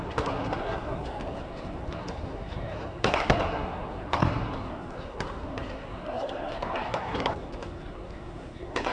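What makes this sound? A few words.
badminton racket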